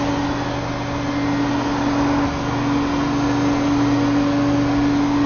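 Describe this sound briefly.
Vacuum cleaner motor running continuously.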